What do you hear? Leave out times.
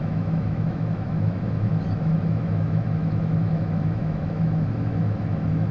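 John Deere tractor's diesel engine running steadily, heard from inside the closed cab.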